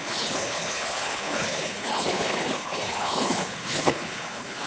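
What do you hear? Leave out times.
An R/C monster truck's motor and drivetrain whining, rising and falling in pitch as the truck speeds up and slows on a concrete floor, with a few sharp knocks.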